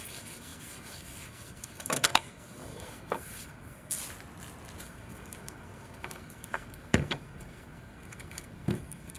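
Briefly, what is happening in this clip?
Hands working plastic Range Rover Classic center console parts on a wooden workbench.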